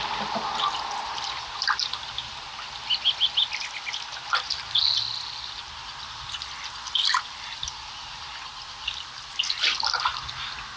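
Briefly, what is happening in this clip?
Canoe paddling on a calm river: water dripping and trickling in irregular small splashes, with scattered short bird chirps and calls.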